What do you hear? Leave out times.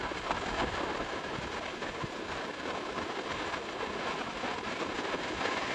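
Gentle surf washing onto a sandy beach: a steady rushing hiss.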